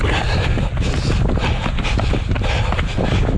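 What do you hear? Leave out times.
Running footsteps on a dirt trail, a rapid run of short thuds, under steady wind rumble on the microphone of a camera carried at running pace.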